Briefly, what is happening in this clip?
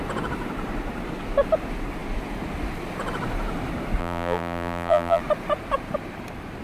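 Small lake waves breaking and washing steadily over a pebble shore.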